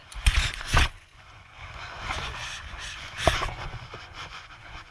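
Knocks and scuffing on a body-worn action camera as the toddler wearing it moves about in snow: two sharp thumps about half a second apart near the start and another about three and a half seconds in, with low rumbling and rustling between.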